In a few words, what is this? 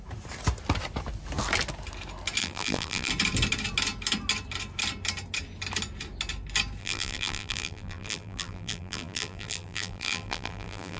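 lug nuts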